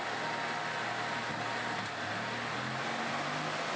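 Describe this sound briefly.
A few clicks.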